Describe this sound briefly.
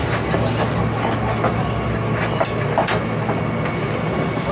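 Seoul Subway Line 2 train slowing into a station, heard from inside the car: a steady rumble of wheels and running gear over a low hum.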